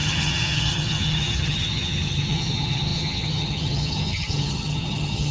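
Unknown white solid fizzing in water in a glass beaker: a steady fine hiss that slowly fades. The fizzing is a reaction with the water that warms the beaker.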